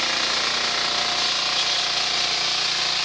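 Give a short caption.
Small engine of a walk-behind two-wheel tractor running steadily under load while its front mower cuts through dense weeds.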